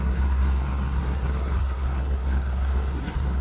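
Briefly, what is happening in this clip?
Wind buffeting the microphone: a steady low rumble over a light hiss.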